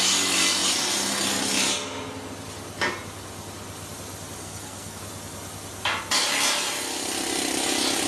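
Pneumatic needle gun hammering at heavy rust and grease build-up on a steel lorry chassis rail, stripping it back toward bare metal. It runs loud for about two seconds, goes quieter for about four with one short loud burst, then runs loud again for about two seconds before stopping near the end.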